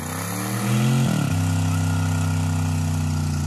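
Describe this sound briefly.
Dodge Dakota's V8 held at high revs during a burnout, rear tyres spinning in place.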